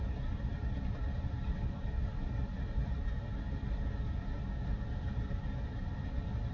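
Steady low rumble of passing traffic heard from inside the cabin of a stopped electric car, with a faint steady hum underneath.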